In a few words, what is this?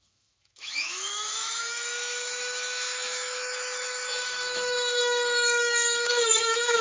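power tool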